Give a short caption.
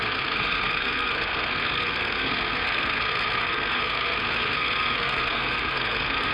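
Fishing boat's engine and deck machinery running in a loud, steady drone with a steady high tone through it, over the hiss of water sprays jetting from the hull, used to lure tuna in for pole-and-line fishing.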